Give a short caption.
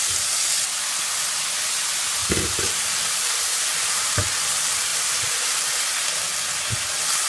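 Diced apple frying in butter in a nonstick wok: a steady sizzle, stirred with a silicone spatula that knocks against the pan a few times.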